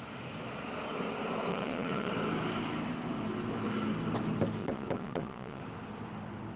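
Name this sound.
vehicle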